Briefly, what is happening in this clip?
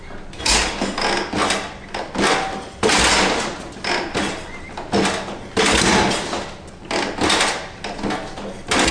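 1965 Harley-Davidson pan/shovel V-twin chopper being kick-started for its first run in about twenty years. A few separate kicks and clanks come first.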